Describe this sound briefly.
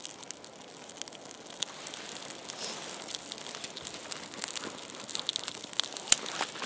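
Small campfire of birch bark and twigs being lit and catching: a rustling crackle.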